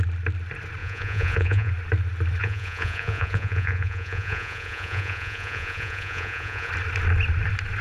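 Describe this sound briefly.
River rapids rushing against a sit-on-top fishing kayak, heard through a hull-mounted GoPro as a steady rush with a low rumble and frequent knocks from the paddle and hull.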